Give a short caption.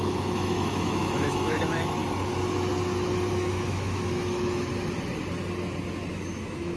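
Volvo FM 400 heavy-haul truck's diesel engine running under load at crawling speed, a steady drone with a constant hum, hauling a transformer on a multi-axle trailer.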